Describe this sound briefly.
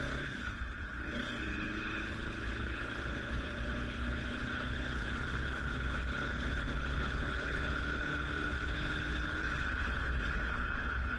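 Honda CBR1000RR inline-four engine under way, its note rising and falling with the throttle.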